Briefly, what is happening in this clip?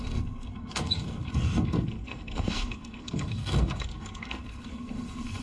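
Handling noise.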